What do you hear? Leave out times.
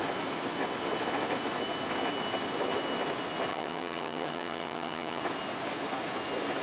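521-series electric train running on the track.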